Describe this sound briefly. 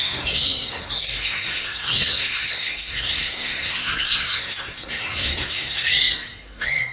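Domestic canaries chirping and calling.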